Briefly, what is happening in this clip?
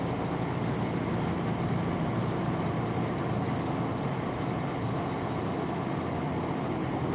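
Steady engine and road noise heard inside a semi truck's cab at highway speed, with a faint thin high whine above it.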